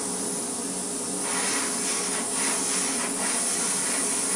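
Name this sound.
airbrush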